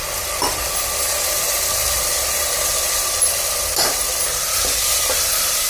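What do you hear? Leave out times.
Steady sizzling hiss as water and sprouted moong meet the hot masala in an aluminium pressure cooker, with a metal ladle stirring and a few sharp metal knocks against the pot.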